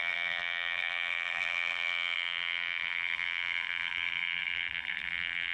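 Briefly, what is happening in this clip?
OO-gauge model trains running on the track.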